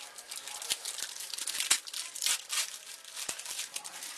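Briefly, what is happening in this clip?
A trading-card pack and its cards crinkling and crackling in the hands as they are handled.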